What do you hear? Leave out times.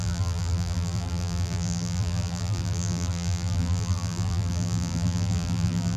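Outdoor background noise.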